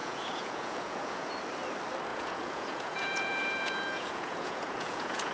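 Steady outdoor rushing noise, with a vehicle horn sounding once for about a second midway.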